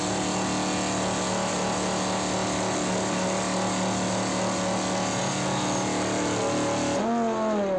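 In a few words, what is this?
car engine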